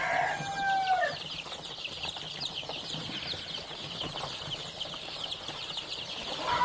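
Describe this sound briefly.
Dozens of young chicks peeping continuously, their many high chirps overlapping into a steady chorus. A few lower, louder calls break through now and then.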